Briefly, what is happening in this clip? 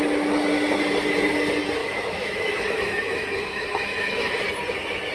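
Passenger coaches of an express train rolling past at speed, with a steady rumble and rattle of wheels on the rails.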